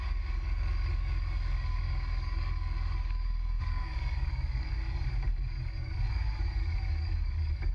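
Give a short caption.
Motorcycle engine running at road speed, its pitch rising and falling with the throttle, under heavy wind rumble on the bike-mounted camera.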